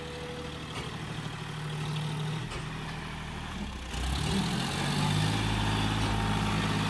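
John Deere tractor's diesel engine labouring under load. About four seconds in it revs up sharply and holds at high revs as it strains to pull a loaded trolley that is bogged down in soft, freshly dumped soil.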